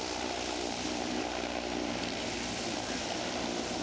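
Zeppelin NT airship hovering low overhead, its engine-driven propellers making a steady, loud drone.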